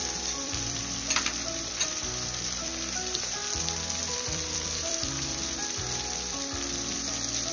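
Onions, tomatoes, dry red chillies and garlic sizzling steadily in oil in an aluminium pressure cooker: the tempering for Andhra pappu frying, with turmeric just added. Two light clicks come about a second in.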